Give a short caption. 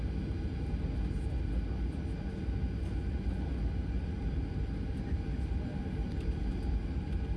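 Cabin noise inside a Boeing 737-800 taxiing, its CFM56 jet engines at low thrust: a steady low rumble with a few constant hums over it.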